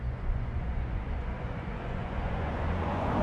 Міст, Вінниця, Вінницька область, Україна - Alley12,7sound11soundunderthebridge
Ukraine / Vinnytsia / project Alley 12,7 / sound #11 / sound under the bridge